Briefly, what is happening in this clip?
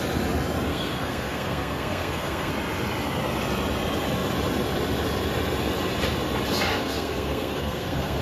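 Gas stove burner running under a tea kettle, a steady loud rushing noise.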